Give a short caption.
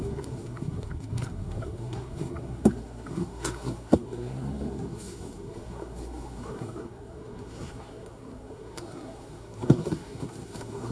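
Car driving, heard from inside the cabin.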